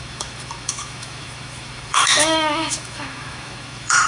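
Small plastic magic cups handled and set down on a stone tabletop: faint light taps, then one sharp knock about halfway through, followed by a short pitched sound that fades within a second.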